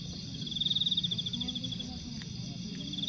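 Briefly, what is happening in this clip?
Night insects calling.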